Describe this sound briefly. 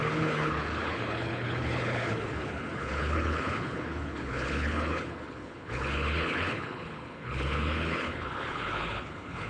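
Belarus 510 tractor's diesel engine revving up and held at high revs under heavy load, straining to tow a stuck, stone-loaded dumper truck while its rear wheels spin in the dirt.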